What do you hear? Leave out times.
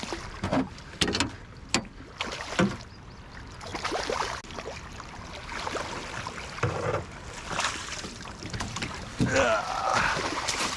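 A hooked Atlantic salmon splashing at the surface beside a small boat as it is played to the landing net: a string of sharp splashes and knocks.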